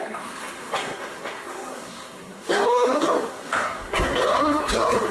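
Low murmur of voices in a hall, then louder bursts of voice and coughing about two and a half seconds in and again from about three and a half seconds in.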